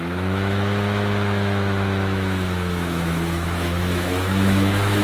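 EGO 56V Select Cut battery lawn mower's electric motor and multi-blade cutter finish spinning up, then run steadily, set to cutting height level 3 on thick grass. The pitch sags a little as the mower is pushed into the grass, then picks back up about four and a half seconds in.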